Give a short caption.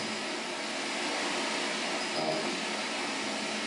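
Spirit box radio scanning through stations: a steady hiss of static that switches on abruptly.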